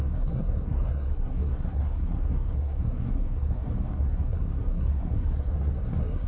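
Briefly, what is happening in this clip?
Shacman X3000 heavy truck heard from inside the cab while driving: a steady low engine drone with road noise.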